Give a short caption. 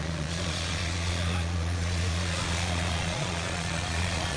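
Hammer drill boring overhead into the concrete-topped metal deck.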